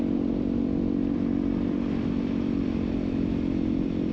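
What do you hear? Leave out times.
Yamaha WR250R's single-cylinder four-stroke engine running steadily as the bike cruises on a snowy road.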